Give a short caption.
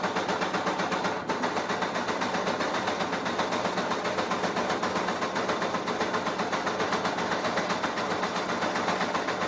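Yawei HPE servo-driven turret punch press punching sheet metal at high speed: a continuous rapid run of punch strokes, with a steady machine hum underneath.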